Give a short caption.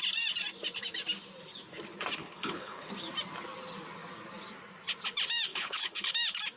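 Zebra finches calling.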